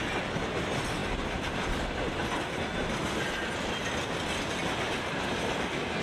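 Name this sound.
freight train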